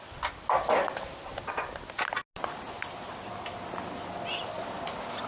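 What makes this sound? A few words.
knocking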